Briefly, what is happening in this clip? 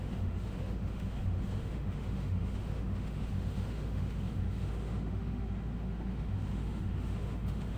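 Epson L805 inkjet printer working through an ID-card print on its card tray: a steady mechanical whir with a low hum and faint, evenly repeated ticks.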